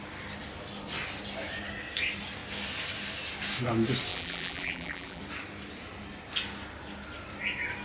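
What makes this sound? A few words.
tissue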